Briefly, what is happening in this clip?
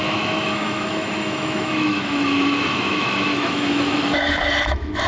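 The hydraulic pump of a 1:8 scale RC Caterpillar 390D excavator whines steadily, its pitch dipping briefly now and then as the hydraulics take load.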